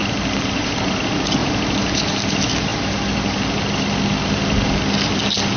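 Metal link chain of a pendant necklace clinking and jingling as it is handled, in two bouts of small clicks, the louder one about five and a half seconds in.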